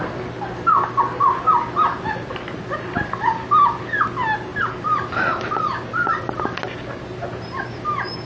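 Half-dachshund, half-pug mix dog whimpering in a rapid string of short, falling whines, about three or four a second, starting a little over half a second in. A single sharp click a little past the middle.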